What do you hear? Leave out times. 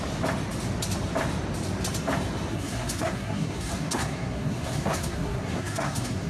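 HL0600C7 automatic irregular-shape die-cutting machine running.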